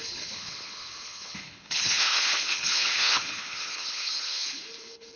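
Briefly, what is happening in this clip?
Hypertherm-powered plasma torch on a CNC table cutting steel plate, making a loud rushing hiss.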